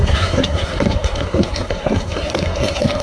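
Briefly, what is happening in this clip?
1:1 sugar syrup glugging out of an upended plastic bottle and splashing onto hive frames, in a run of irregular glugs and pops. Wind rumbles on the microphone underneath.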